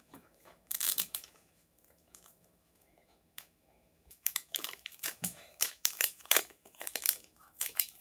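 Plastic wrapping and a seal strip being peeled and torn off a Mini Brands capsule ball, crinkling. A few short tearing bursts come first, then a lull, then rapid crinkling and tearing for the last few seconds.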